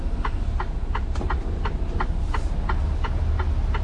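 Turn-signal indicator ticking steadily inside a Mercedes-Benz Actros truck cab, about three clicks a second, over the low rumble of the truck's diesel engine.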